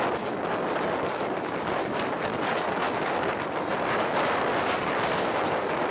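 Wind buffeting the microphone from the open door of a moving passenger train, a loud steady rush over the running noise of the coach on the rails.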